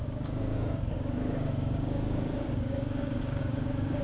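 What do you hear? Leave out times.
ATV engine running as the quad is ridden along.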